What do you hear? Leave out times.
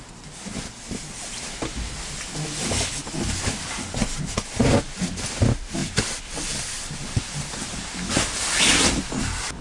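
Sleeping bag, stuff sack and blanket being handled in a cramped camper: fabric rustling and rubbing, with scattered soft knocks.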